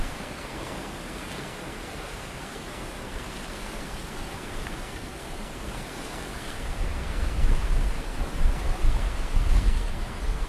Επαρ.Οδ. Φιλώτας - Άρνισσα, Αντίγονος 530 70, Ελλάδα - Storm
Record by: Alexandros Hadjitimotheou